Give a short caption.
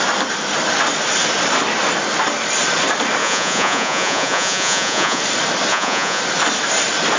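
Lumber grading line running: chain conveyors and rollers carrying boards sideways, making a loud, steady, dense rattle of chains and boards.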